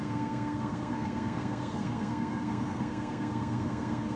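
GoWise air fryer running a cooking cycle: its fan gives a steady, unchanging hum with a constant higher whine.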